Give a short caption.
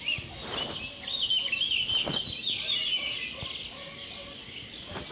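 A chorus of many small birds chirping and twittering together in dense, overlapping calls, swelling and fading, with a few brief clicks.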